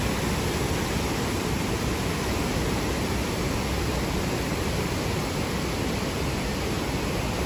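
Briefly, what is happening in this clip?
Waterfall rushing: a loud, steady wash of falling water with no breaks.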